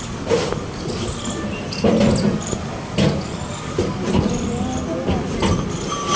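Ox-drawn bullock cart rolling over a sandy track, with irregular wooden knocks and rattles from the cart and yoke, and a short ringing tone near the end.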